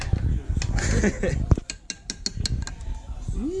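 Metal spoon knocking and clinking against a ceramic baking dish while mixing a thick beer batter, with several sharp clinks in the middle, amid laughter and a short voiced sound near the end.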